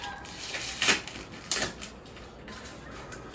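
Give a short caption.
A small cardboard box being handled and opened by hand.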